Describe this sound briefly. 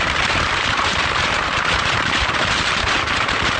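Wind rushing and buffeting over the microphone of a motorcycle at highway speed, a constant crackling hiss with road and engine rumble beneath it.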